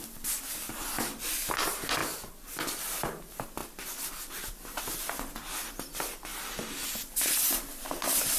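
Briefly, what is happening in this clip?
Brown kraft paper shopping bag rustling and crinkling as it is handled close to the microphone, in irregular scratchy rustles.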